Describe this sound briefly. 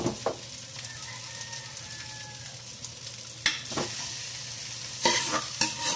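Rice and egg frying in a wok over a gas flame: a steady sizzle, with a metal spatula scraping and knocking against the wok.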